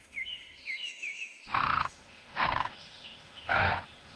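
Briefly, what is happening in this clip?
Plains zebras barking.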